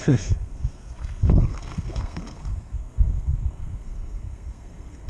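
Wind rumbling on the microphone, with a dull knock just under one and a half seconds in and a few softer thuds. A brief falling vocal sound comes near the start.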